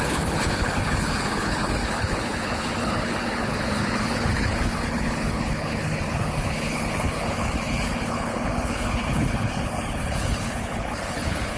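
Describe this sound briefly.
John Deere 9470R four-wheel-drive tractor's diesel engine running under load as it pulls a loaded earthmoving scraper through soil.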